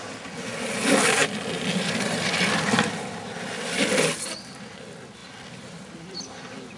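Longboard urethane wheels rolling and sliding on asphalt: three loud rushing slide surges in the first half, then a quieter steady rolling rumble as the board moves away.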